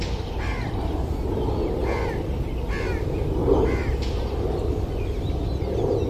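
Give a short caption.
Crows cawing repeatedly in short, harsh calls, over a steady low rumble of background noise.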